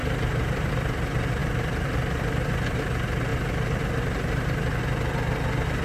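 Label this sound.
van engine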